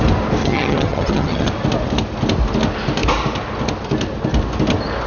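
Hand levers of a bottle-rocket launch exhibit being pulled down over and over, making repeated sharp clacks, several a second and unevenly spaced.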